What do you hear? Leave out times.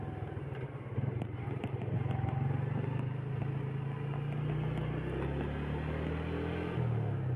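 Small underbone motorcycle engine running while being ridden, heard from the rider's seat over road noise.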